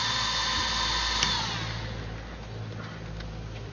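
A small electric motor, blower-like, running with a steady whir and a high whine. A click comes a little over a second in, and the whir winds down and stops; a low hum remains.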